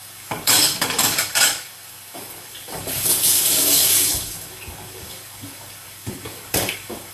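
Kitchen tap running briefly for about a second and a half near the middle, after a few clattering knocks of kitchenware. A couple more knocks come near the end.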